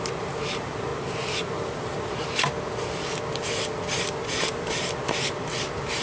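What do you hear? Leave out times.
Foam sponge dauber brushing wet Mod Podge across a paper napkin laid on paper.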